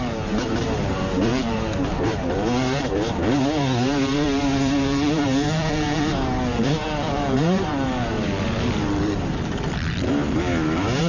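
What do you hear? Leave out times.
Yamaha YZ250 single-cylinder two-stroke motocross engine being ridden hard, revving up and falling back over and over as the throttle is opened and shut.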